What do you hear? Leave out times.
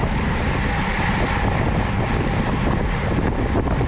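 Wind rushing over a camera microphone on a bicycle ridden at race speed: a steady, loud rumble.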